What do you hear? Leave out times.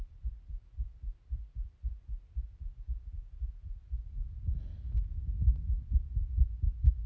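A person's heartbeat during a held breath.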